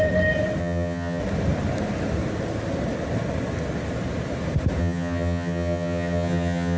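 A Manx Electric Railway tramcar approaching along the curved track, heard as a steady low running rumble. It opens with a short, high, loud toot lasting about a second, and there are two sharp knocks about four and a half seconds in.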